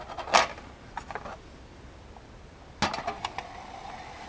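Light metallic clicks as a hardware-cloth wire pot stand is set over a lit alcohol stove, then a quick clatter of metal knocks about three seconds in as the pot of water is set down on the stand.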